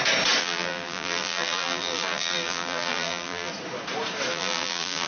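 Eclectus parrot crinkling and rustling the pages of a paper magazine with its beak, in irregular crackling bursts. It starts about a third of half a second in, and the loudest bout comes near the end as it shakes the paper hard.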